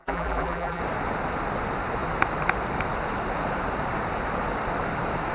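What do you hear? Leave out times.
Steady rushing of flowing river water, with wind noise on the microphone.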